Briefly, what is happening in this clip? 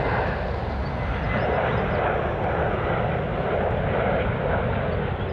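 Boeing 737-400 freighter's CFM56 turbofan engines on final approach, a steady jet noise.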